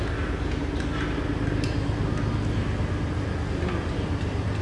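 Steady low machine hum with a few faint light clicks in the first two seconds.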